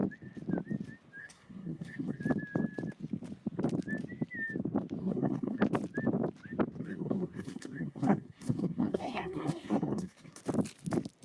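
Walking on a gravel track: footsteps and handling noise, while short high chirping notes repeat over and over. About nine and a half seconds in, a wavering drawn-out call is heard.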